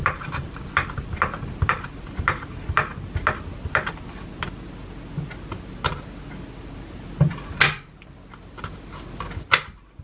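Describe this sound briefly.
Plastic packaging crinkling and rustling.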